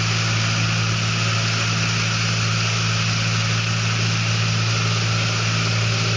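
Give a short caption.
Engine of a rigid-hull inflatable rescue boat running at steady high speed, a constant low drone under the rush of wind and water spray off the hull.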